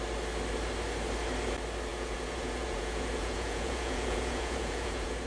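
Steady background noise: a low hum under a faint, even hiss.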